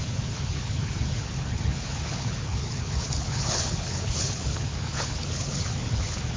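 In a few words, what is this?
ambient noise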